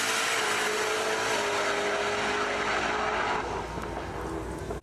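Turbocharged first-generation Camaro engine at full throttle on a drag-strip pass. The note holds high and steady as the car pulls away, and the highs fade as it gets far down the track. The sound cuts off abruptly near the end.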